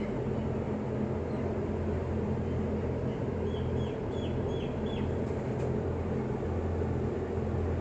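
Steady low hum and drone of the closed-house barn's running ventilation blowers and live electrical panel. About three and a half seconds in, chickens give a quick run of about five short calls.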